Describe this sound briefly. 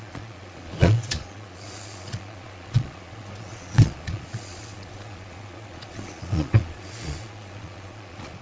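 Electric screwdriver's motor whirring steadily as it drives a manual burr coffee grinder, grinding coffee beans.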